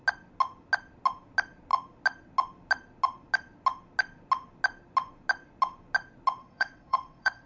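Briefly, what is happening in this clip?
Metronome clicking at 92 beats per minute, subdivided into eighth notes.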